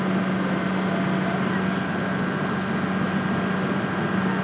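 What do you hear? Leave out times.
Ferry boat's engine running steadily under way, a constant low drone heard from on board.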